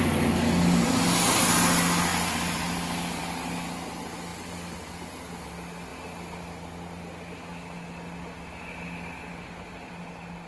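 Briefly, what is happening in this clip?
A vehicle engine running with a steady low hum.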